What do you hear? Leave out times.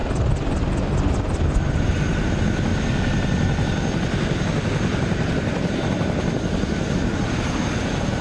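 Boeing CH-47 Chinook tandem-rotor helicopter running close by: a loud, steady, rapid chop from the rotor blades, with a steady high turbine whine over it for much of the time.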